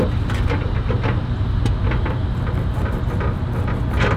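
Hands working a raw whole flounder in a metal tray, making irregular small wet clicks and smacks over a steady low hum.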